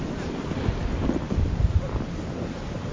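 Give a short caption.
Wind rushing over an action camera's microphone while riding fast down a snow slope, with the continuous scrape and hiss of edges carving across packed snow.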